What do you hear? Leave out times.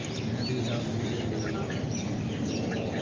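Small birds chirping: many short, scattered high chirps over a steady outdoor background hum.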